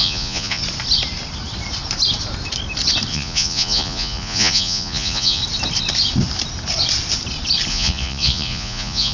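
Birds chirping over and over in short high calls, over a low outdoor rumble, with a couple of dull knocks, the loudest about six seconds in, as the boat is handled.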